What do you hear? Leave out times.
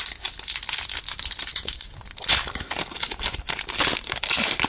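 Foil wrapper of a Magic: The Gathering booster pack crinkling and being torn open by hand.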